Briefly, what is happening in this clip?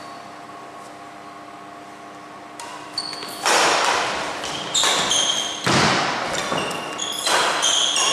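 Doubles badminton rally on an indoor court: sharp racket strikes on the shuttlecock and short high shoe squeaks on the floor.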